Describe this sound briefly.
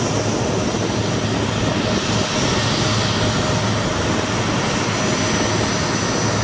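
A-10 Thunderbolt II's twin General Electric TF34 turbofans running at taxi power as the jet rolls toward the listener.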